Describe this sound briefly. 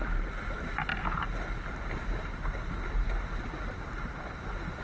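Steady rush of river water.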